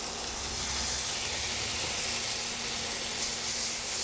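Filet mignon steaks sizzling steadily on a hot cast iron grill plate as they are turned with tongs, over the low steady hum of the induction cooktop.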